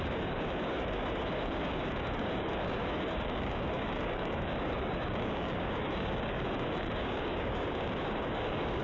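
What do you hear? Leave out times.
Steady rushing noise of an E-flite F-15 RC jet in flight, heard from a camera mounted on the airframe: airflow over the microphone and the jet's electric ducted fan blend into one even roar with no distinct whine.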